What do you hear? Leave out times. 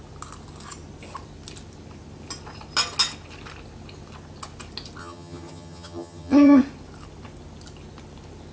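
A person eating spicy ramen noodles: quiet chewing and slurping of noodles, with scattered faint clicks.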